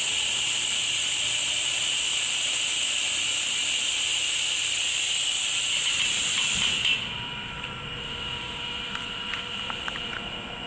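Plasma cutting torch hissing steadily as it cuts through a steel pipe, cutting off suddenly about seven seconds in at the end of the cut. After that a quieter machine hum with faint steady tones and a few light clicks.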